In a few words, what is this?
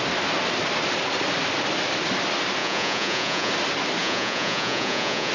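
water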